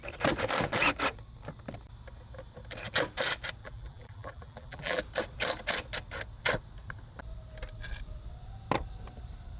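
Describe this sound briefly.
Cordless DeWalt power driver with a 5 mm hex bit, run in about a dozen short trigger pulls, some in quick clusters, to back out the hex bolts of an engine cover, with metallic rattling.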